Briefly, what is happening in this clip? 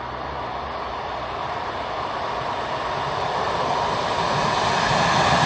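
ER2T electric multiple unit approaching and passing close by.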